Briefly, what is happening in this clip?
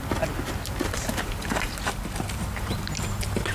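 Hoofbeats of a young grey horse trotting and cantering on a sand arena: irregular soft thuds and clicks, a few sharper strikes as it passes close.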